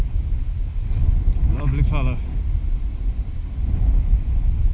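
Wind buffeting a body-worn camera's microphone, a steady low rumble. About one and a half seconds in there is a brief, pitch-bending vocal sound from a person.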